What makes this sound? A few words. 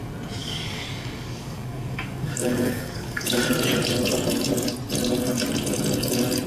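water tap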